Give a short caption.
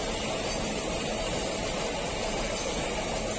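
Container freight train passing close by at speed behind an electric locomotive: a steady, loud rumble of the wagons' wheels running on the rails.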